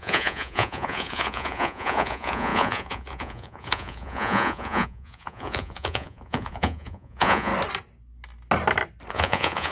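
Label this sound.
plastic packaging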